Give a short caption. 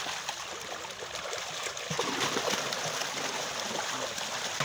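Many fish thrashing at the surface inside a pulled-in seine net, a constant busy splashing and churning of water.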